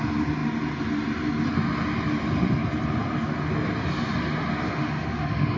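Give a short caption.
Saab 2000's Rolls-Royce AE 2100 turboprop engines idling, a steady drone with several low, even tones from the turning propellers.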